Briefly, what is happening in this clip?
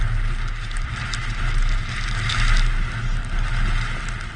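Wind buffeting the camera's microphone: a steady low rumble with a hiss above it, swelling and easing in gusts.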